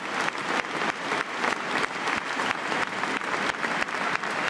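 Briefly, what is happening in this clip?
Football stadium crowd applauding.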